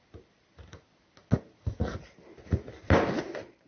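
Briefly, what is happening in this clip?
Needle and embroidery thread being drawn through fabric stretched taut in a wooden embroidery hoop.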